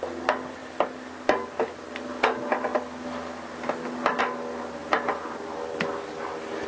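Metal starter motor knocking and clinking against a Honda CBR1000F's engine cases as it is wiggled into its mounting hole: a string of sharp, irregular knocks, over a steady hum.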